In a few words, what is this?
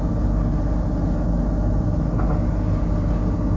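train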